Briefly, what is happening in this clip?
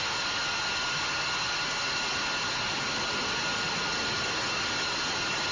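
Jet aircraft engine running on the ground.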